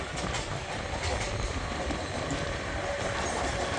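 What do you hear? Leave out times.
Mumbai suburban electric local train running at speed, heard from its open doorway: a steady rumble of wheels on the rails with clickety-clack.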